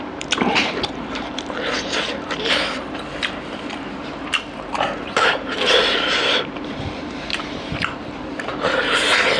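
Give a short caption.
Close-miked eating sounds: fingers scraping and scooping spicy mutton curry and rice across a wooden board, with chewing and lip smacks heard as many short clicks.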